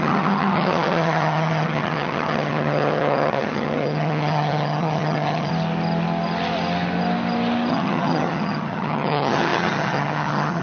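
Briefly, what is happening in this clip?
Cars at track speed driving through a corner and down the straight one after another, their engines revving with the pitch climbing and falling continuously, with tyre and road noise underneath.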